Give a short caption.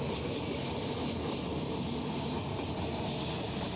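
Rajdhani Express passenger coaches rolling past at speed over a steel girder bridge: a loud, steady rumble.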